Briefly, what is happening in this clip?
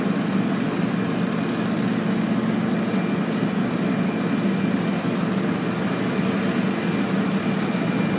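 Steady low mechanical drone, unchanging, with a thin high whine held over it.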